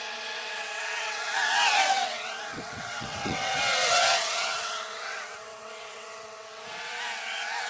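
Electric motors and propellers of a flying RC drift car, a quadcopter with a rear pusher motor, whining at high speed. It swells loudly as the craft goes past about one and a half seconds in and again about three and a half seconds in, the pitch sliding down at each pass, and comes up again near the end. A steady lower hum runs underneath.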